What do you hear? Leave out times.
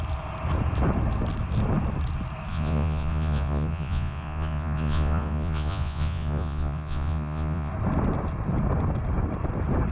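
Steady wind rush buffeting an action camera's microphone on a bicycle ridden at racing speed, a dense low rumble.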